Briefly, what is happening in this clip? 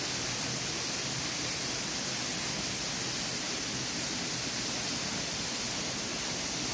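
Waterfall pouring down close in front, a steady, even rush of falling water.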